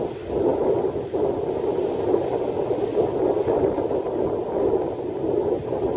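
Steady, dull rushing noise of strong wind and breaking surf, with no distinct events.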